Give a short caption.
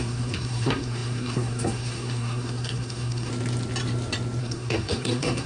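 Pepperoni and cheese sizzling in a skillet while a slotted metal spatula scrapes and taps against the pan's edge, working loose a quesadilla that has been sticking.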